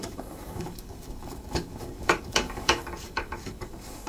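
Screwdriver turning the retaining screw into a PC case's metal PCIe slot bracket: faint, irregular small clicks and scrapes of metal on metal.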